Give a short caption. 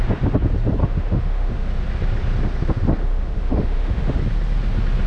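A vehicle driving along wet beach sand, its engine running steadily, with wind buffeting the microphone at the open side window and surf faintly behind.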